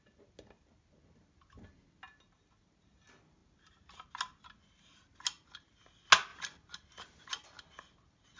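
One-handed trigger bar clamp being worked to press nylon bushes into an aluminium throttle housing: irregular sharp clicks of the clamp's trigger mechanism and metal parts, sparse at first and more frequent and louder from about three and a half seconds in.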